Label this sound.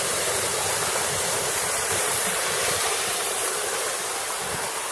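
stream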